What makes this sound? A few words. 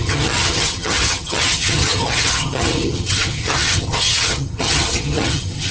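paper napkin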